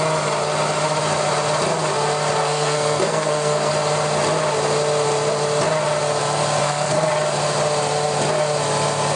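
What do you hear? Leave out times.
Lotus R31 Formula One car's Renault V8 engine idling at a steady pitch.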